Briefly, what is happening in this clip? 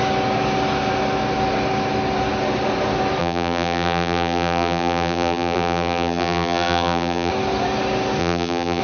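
Steady machine hum of supermarket refrigerated display cases and air handling: a few constant tones over an even rushing hiss, unchanging throughout.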